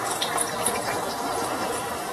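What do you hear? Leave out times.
Mr. Coffee 12-cup programmable drip coffee maker brewing, hot water dripping into the glass carafe as a steady hiss with many small scattered drip ticks. It is running its first cycle with plain water to clean it out.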